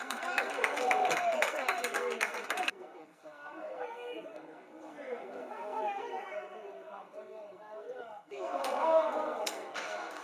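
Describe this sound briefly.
Many voices shouting and talking over one another at a football match.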